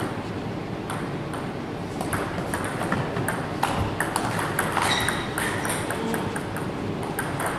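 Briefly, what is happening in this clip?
Table tennis ball clicking off the rackets and the table in a rally.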